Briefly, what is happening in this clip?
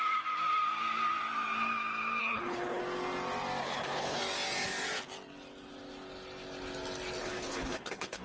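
BMW M cars revving hard and tires squealing through burnouts.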